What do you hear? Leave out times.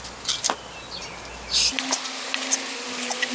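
Kitchen knife cutting the crusts off slices of white bread on a wooden cutting board: irregular crisp cuts through the crust and light knocks of the blade on the board.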